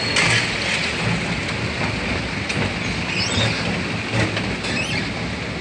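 Steady background noise of a large airport terminal hall heard through a handheld phone's microphone while walking, with rustling and handling noise. A short high beep sounds right at the start.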